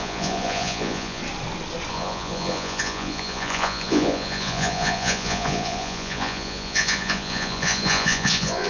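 Light metallic clicks and clinks of cylinder head nuts being set on the studs and spun down by hand, with a few scattered clicks early and a quick run of clicks near the end.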